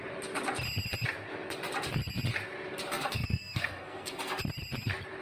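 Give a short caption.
Automatic surgical face-mask machine running.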